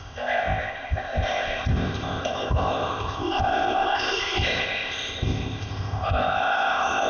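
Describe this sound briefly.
A basketball bouncing on a hardwood gym floor during play, with players' shouted calls and sneakers squeaking, all echoing in a large gym hall.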